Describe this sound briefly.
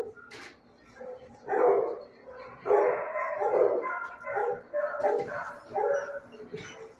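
Several dogs in a shelter kennel block barking over and over, short barks following one another closely throughout, with a faint low steady hum underneath.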